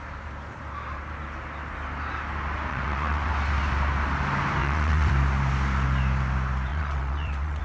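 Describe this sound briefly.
Outdoor yard ambience.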